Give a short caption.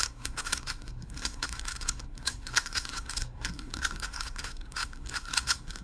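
Plastic megaminx puzzle being turned quickly by hand: a fast, uneven run of sharp clicks and scrapes from its layers.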